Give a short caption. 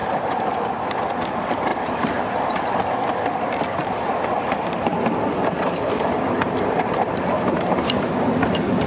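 Miniature steam railway train running along ground-level track: a steady running noise with many small clicks from the wheels on the rails.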